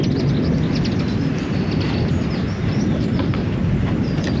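Outdoor background of steady wind rumble on the microphone, with faint, scattered short chirps and small ticks over it.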